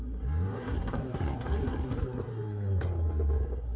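A 2005 PT Cruiser GT's turbocharged 2.4-litre four-cylinder is blipped through its stock exhaust. The revs climb about half a second in, hold high for a couple of seconds, then fall back to idle, with a sharp snap as they drop.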